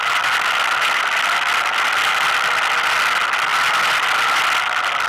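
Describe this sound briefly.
ATV engine running steadily while riding a rough dirt road, with the vehicle's rattle and clatter. The engine pitch swells slightly a few times.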